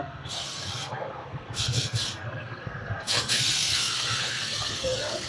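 Gravity-feed air spray gun hissing in several short bursts as the trigger is pulled and released, then a longer, louder steady pass starting about three seconds in, laying clear coat on a car's front panel.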